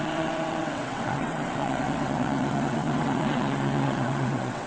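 An engine running steadily over a wash of wind and water noise, its note dropping to a lower pitch about a second in.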